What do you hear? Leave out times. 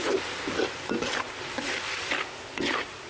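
Sliced shallots, garlic and ginger sizzling in oil in a steel wok.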